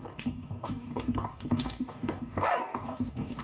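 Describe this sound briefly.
Handmade wooden fighting robots clacking and knocking as they are swung against each other, a quick, irregular run of wooden hits and rattles.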